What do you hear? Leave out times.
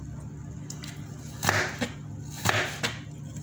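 Kitchen knife slicing raw carrots into sticks on a metal board.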